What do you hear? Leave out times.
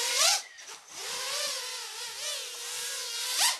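FPV quadcopter with DYS Mars 2306 2400 kV brushless motors and Gemfan 5152 props in flight: a motor-and-propeller whine whose pitch wavers with throttle.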